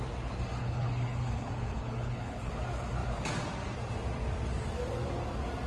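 A vehicle engine running at a steady idle, with one sharp click about three seconds in.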